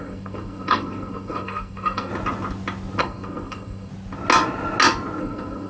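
Scattered small metallic clicks and taps from screws being handled and fitted at a steel oil-burner mounting flange. Two louder clicks come about four seconds in.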